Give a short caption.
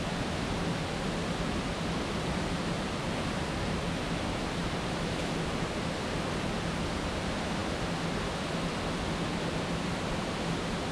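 Waterfall pouring into its plunge pool: a steady, unbroken rush of falling water.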